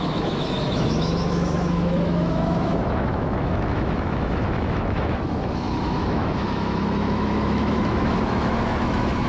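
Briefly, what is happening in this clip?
Go-kart engine running at speed, its pitch climbing and falling again and again as the kart accelerates and slows.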